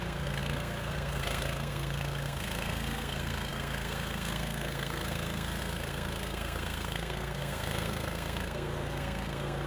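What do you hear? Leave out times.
Small gasoline engine of a Harbor Freight Central Machinery portable band sawmill running steadily under load while the band blade cuts through a log.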